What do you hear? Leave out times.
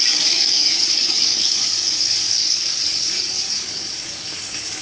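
Washed, drained rice sizzling as it is tipped into hot oil in an aluminium pot.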